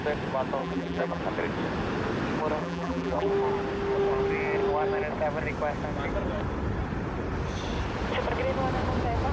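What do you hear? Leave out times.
Airbus A330 twin-jet airliner on short final passing low overhead.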